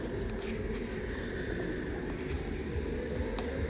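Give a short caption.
Low rumble and scraping handling noise from a carried camera, with scattered clicks.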